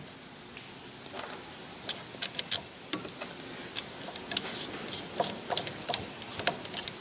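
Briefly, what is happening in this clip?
Small metal clicks and clinks from Atlas lathe change gears, washer and nut being handled as a gear is fitted onto the change-gear quadrant and its nut is spun on by hand. Scattered light ticking throughout, with a few louder clinks.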